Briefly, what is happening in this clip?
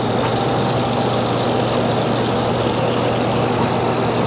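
Fidget spinner whirring on its bearing while spinning between the fingers: a faint, steady high-pitched whir with a slight flutter.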